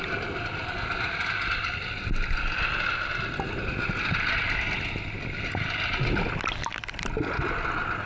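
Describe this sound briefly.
Underwater sound: water gurgling over a steady, slowly wavering boat-engine whine, with scattered knocks.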